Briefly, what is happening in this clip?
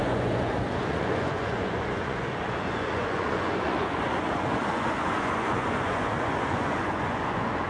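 Steady road traffic noise: cars passing on the road beside the riverside walkway, a continuous hiss of tyres and engines without distinct events.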